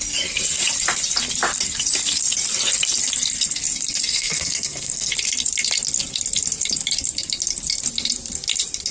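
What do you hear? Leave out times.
Bay leaves and whole spices sizzling and crackling in hot oil in a metal kadai, with a metal spatula scraping and stirring.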